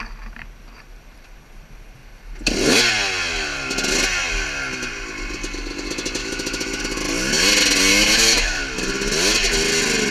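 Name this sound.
dirt bike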